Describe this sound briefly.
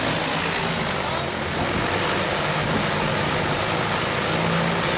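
DJI Agras T40 agricultural drone in flight, its rotors giving a steady, loud whir with a strong high hiss, while it spreads granular fertilizer.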